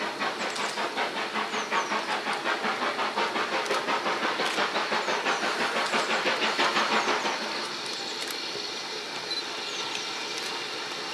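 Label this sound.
steam locomotive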